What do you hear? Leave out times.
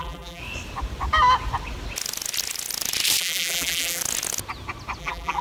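Chickens clucking in short calls, again and again.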